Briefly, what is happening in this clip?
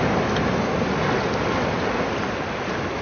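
Sea waves breaking and washing in among boulders on a rocky shore, water rushing and draining between the stones, the level gently swelling and easing as each wave comes in.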